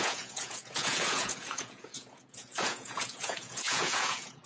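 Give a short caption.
Large plastic poly mailer bag rustling and crinkling as it is lifted and shaken, in irregular bursts with brief pauses.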